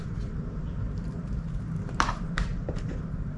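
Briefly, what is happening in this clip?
Soft rustle and patter of damp, sprouted oat seeds poured from a plastic container onto a growing tray, with a few light clicks, over a low steady hum.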